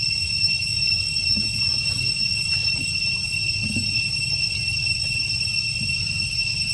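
Steady high-pitched insect drone, one unbroken even tone with a fainter higher one above it, over a low background rumble.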